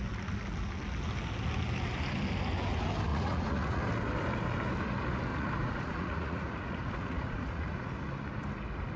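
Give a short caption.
Street traffic noise: a steady low rumble with one vehicle passing.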